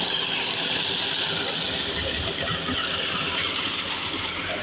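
Steady rushing of water pouring into a concrete channel, churning white.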